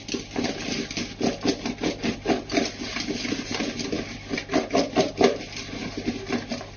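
Oiled baby potatoes being tossed in a bowl, knocking and rattling against the bowl and each other in a fast, irregular run of knocks as they are coated with salt and dried herbs.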